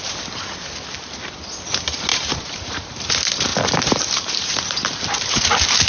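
Footsteps of a walker and two dogs through dry twigs and leaf litter on a woodland floor: scattered crackles and twig snaps, sparse at first and busier from about two seconds in.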